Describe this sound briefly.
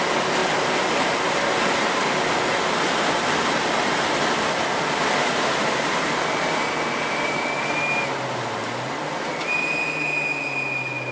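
Mazda RX-8's rotary engine running hard at track speed, heard inside the cabin with heavy wind and road noise.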